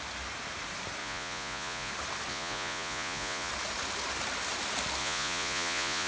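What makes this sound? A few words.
waterfall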